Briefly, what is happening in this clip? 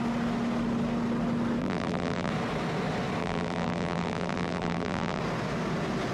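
Engine-driven machinery running steadily, a loud even drone with a constant hum.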